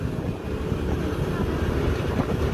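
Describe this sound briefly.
Road traffic heard from a moving vehicle: the steady engine and tyre noise of the ride itself.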